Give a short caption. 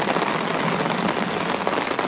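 Steady rain falling.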